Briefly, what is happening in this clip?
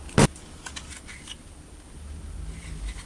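Belt grinder running steadily.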